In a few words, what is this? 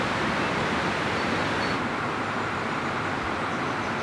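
ambient noise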